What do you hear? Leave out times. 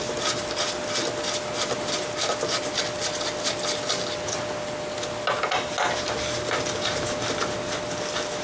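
Hand nut driver working rusty screws out of an antique Briggs & Stratton 5S engine: faint metallic ticks and scrapes.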